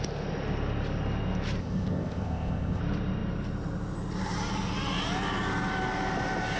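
A small engine runs low and steady. About four seconds in, a chainsaw revs up to full throttle and holds a high, steady whine.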